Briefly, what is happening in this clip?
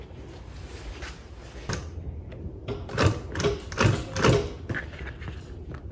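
Highlead double-needle sewing machine stitching in short spurts.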